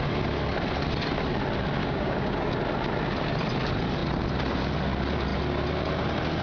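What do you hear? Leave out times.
Off-road buggy's engine running while driving a dirt track, its pitch rising and falling with the throttle over a steady rush of road noise.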